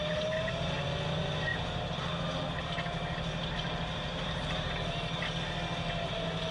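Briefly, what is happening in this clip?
Deutz-Fahr 7250 tractor running steadily under load while pulling a Kuhn plough, a low engine drone with a whine that slowly wavers in pitch.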